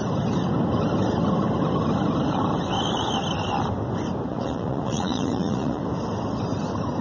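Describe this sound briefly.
Axial SCX24 Deadbolt micro crawler's 88-turn electric motor and worm-gear axles whining as it crawls over rocks.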